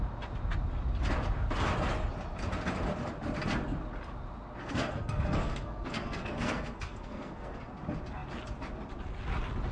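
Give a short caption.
Metal scrap being pulled from a pickup bed: a low rumble with a few scattered knocks.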